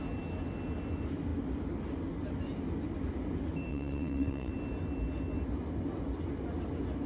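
Metro train running, a steady rumble inside the carriage. Two identical thin high tones sound over it, one at the start and one about three and a half seconds in, each lasting about two seconds.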